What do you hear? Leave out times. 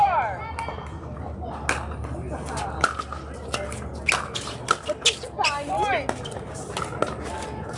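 Pickleball paddles striking the hollow plastic ball: many sharp pocks at irregular intervals, with people talking in the background.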